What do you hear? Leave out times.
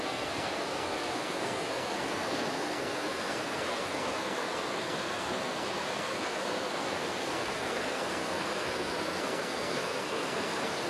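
Small waterfall running over rocks: a steady, unbroken rush of falling water.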